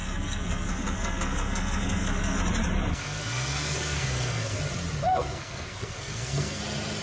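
Safari vehicle engines idling: a steady low hum, then after a sudden cut a different, wavering engine hum. Past the middle comes one brief call that rises and falls in pitch, the loudest sound.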